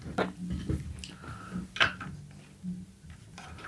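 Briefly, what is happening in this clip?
Irregular small metallic clicks and ticks as a hand tool tightens the nuts on new RCA jacks in the steel rear panel of a 1966 Fender Vibrolux Reverb amplifier chassis.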